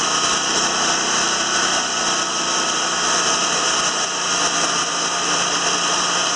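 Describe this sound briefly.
Timberking 2000 band sawmill running steadily, its engine and band blade giving a constant mechanical drone with a faint wavering whine.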